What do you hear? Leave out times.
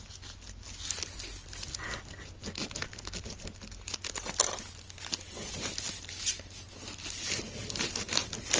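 Plastic parcel packaging being torn open and crinkled by hand: irregular ripping and crackling.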